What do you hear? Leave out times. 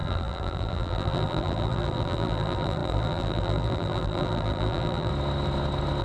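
BMW R1200GS Adventure's boxer-twin engine running steadily.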